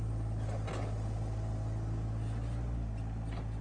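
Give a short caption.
SANY SY35U mini excavator's diesel engine running steadily under working load, with a thin hydraulic whine that comes and goes. A few short knocks are heard as the bucket works the soil.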